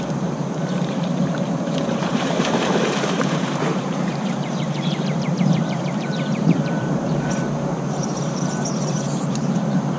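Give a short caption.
Water lapping and trickling against a small fishing boat's hull.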